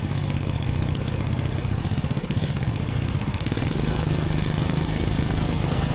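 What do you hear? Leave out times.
Caterpillar 120H motor grader's diesel engine running steadily while it grades a dirt road with its blade down.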